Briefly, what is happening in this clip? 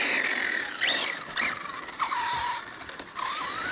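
Radio-controlled car's electric motor whining, rising and falling in pitch again and again as the throttle is worked, over a steady rush of tyre noise, with sharp knocks as it runs over the bumps of an asphalt pump track.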